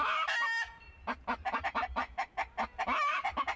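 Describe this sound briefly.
Hens clucking rapidly and loudly, broken by several long, drawn-out squawks, as they squabble over a nesting box.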